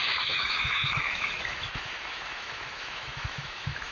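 Audience applauding, the clapping thinning and fading away, with a few scattered low thumps.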